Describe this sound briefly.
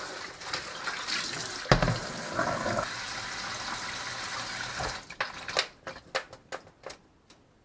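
Kitchen tap water running into a plastic basin in a stainless steel sink while Korean melons are scrubbed by hand in it, with knocks of the fruit against the basin.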